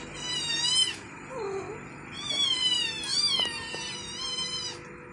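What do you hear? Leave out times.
Kittens mewing over and over in high, thin cries, in three bursts, with a couple of deeper meows from a grown cat mixed in.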